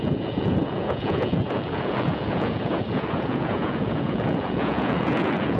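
Loud wind rushing and buffeting over the microphone of a moving vehicle, with the vehicle running underneath.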